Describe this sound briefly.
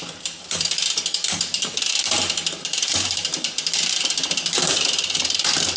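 SRAM Eagle 1x12 drivetrain turned on a repair stand: the chain runs over the spinning cassette and rear derailleur pulleys, with a steady stream of clicks and rattles as it shifts across the sprockets. The drivetrain has just been set up again after a worn chain and a bent derailleur hanger.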